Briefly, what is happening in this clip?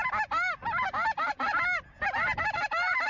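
A huge flock of snow geese calling overhead.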